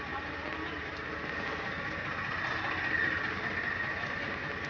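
John Deere 5310 tractor's three-cylinder diesel engine idling steadily, getting a little louder around the middle.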